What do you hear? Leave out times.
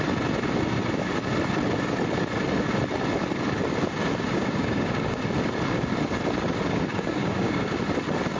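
BSA 441 single-cylinder four-stroke motorcycle engine running steadily while under way, mixed with a steady rush of wind and road noise.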